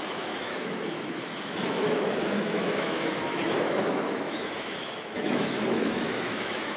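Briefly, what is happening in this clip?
Radio-controlled race trucks running laps, a high whine rising and falling as they speed up and slow down over a steady rush of noise, in a reverberant hall.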